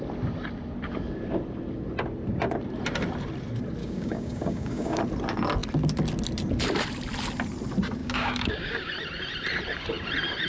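Water slapping against a small fishing boat's hull under a low steady hum, with scattered knocks and clicks and a splashy flurry about six and a half seconds in as a small blackfish is swung to the gunwale on the line and unhooked.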